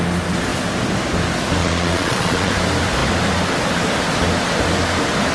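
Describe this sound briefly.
Small waterfalls and cascades on a rocky mountain stream, water rushing steadily.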